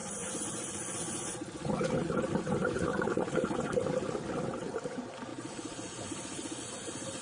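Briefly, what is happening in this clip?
Scuba diver breathing through a regulator, heard underwater.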